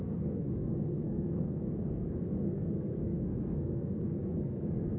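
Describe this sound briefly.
Steady cabin noise of a Boeing 737-700 in flight, heard from a window seat beside the wing: the deep, even rumble of its CFM56-7B turbofans and the rush of air past the fuselage.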